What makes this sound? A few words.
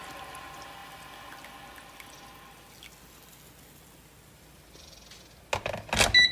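kitchen appliance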